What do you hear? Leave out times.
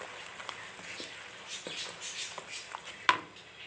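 Tomato-ketchup sauce sizzling in a wok.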